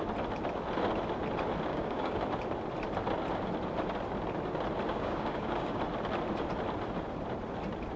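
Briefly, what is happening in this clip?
Heavy rain falling on window glass: a steady, dense spatter of drops.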